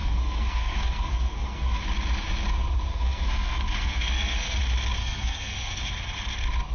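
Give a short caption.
Polaris General 1000 side-by-side driving along a sandy dirt trail, its twin-cylinder engine running under the rumble of tyres and wind buffeting in the open cab.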